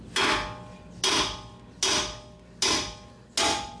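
Five hammer blows, about one every 0.8 s, each with a short metallic ring, on the nut threaded flush onto a car's lower ball joint stud. The blows are driving the stud out of the steering knuckle, with the nut there to protect the threads.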